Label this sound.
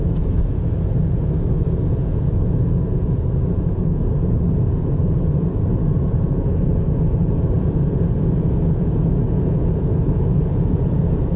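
car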